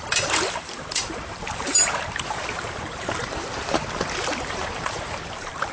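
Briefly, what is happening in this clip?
Twigs crackling and popping in a wood fire.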